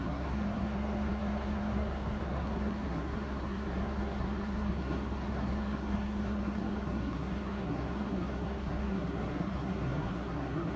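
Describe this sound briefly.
Diesel engine of a 3.5-ton forklift running steadily at a raised speed, with a low, even drone.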